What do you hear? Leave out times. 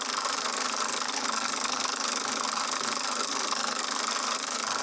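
Film projector running steadily, its mechanism giving a continuous, unchanging mechanical clatter.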